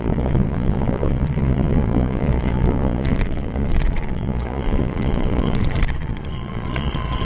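Loud wind buffeting on a bicycle-mounted action camera's microphone while riding, with road rumble and scattered light rattling clicks.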